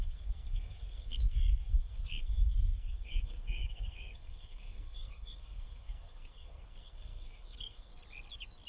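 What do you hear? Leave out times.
Many small birds singing and chirping at once, a dense chorus of overlapping trills and tweets.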